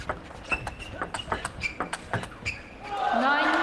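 A table tennis rally: the celluloid-type plastic ball clicks off the rackets and bounces on the table in quick alternation, several strikes a second, for about three seconds. Near the end a voice rises as the point finishes.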